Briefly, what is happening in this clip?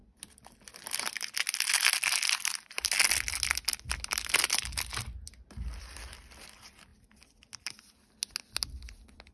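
Plastic packaging crinkling and rustling as bubble wrap and cellophane bags are handled and pulled off slime containers.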